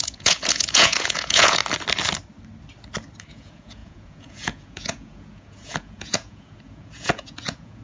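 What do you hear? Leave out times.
A foil trading-card booster pack crinkling and tearing open.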